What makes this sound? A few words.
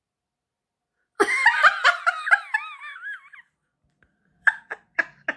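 laughter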